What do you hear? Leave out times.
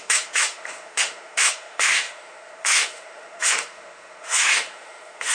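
Sharp Masamoto santoku blade slicing through hand-held sheets of paper in a long run of short cutting strokes.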